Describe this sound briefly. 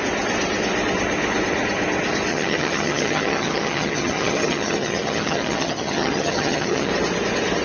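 Bus engine running while the bus is driven along a road, heard from inside the cab, with steady engine and road noise. The engine note rises and falls a little as the speed changes.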